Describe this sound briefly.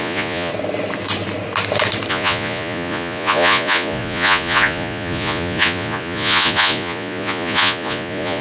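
Thin clear plastic plant pot crinkling and crackling in the hands as sphagnum moss is pressed down into it.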